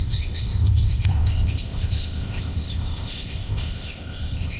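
Small birds chirping repeatedly over a steady low hum.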